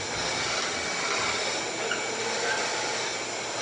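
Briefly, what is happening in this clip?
A shop machine switches on abruptly and runs loudly with a steady whir.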